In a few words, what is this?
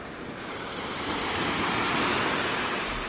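surf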